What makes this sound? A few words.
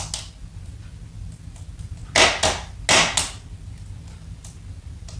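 wood fire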